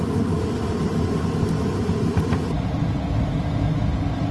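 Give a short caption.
Home kitchen cooking.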